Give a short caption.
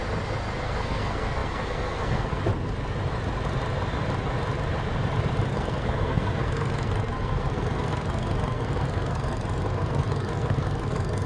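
Lycoming O-320 four-cylinder aircraft engine and propeller running, heard inside a small plane's cockpit with steady wind noise.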